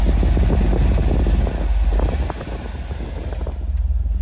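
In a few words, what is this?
car engine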